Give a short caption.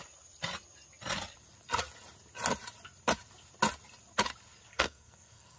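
Repeated chopping strikes.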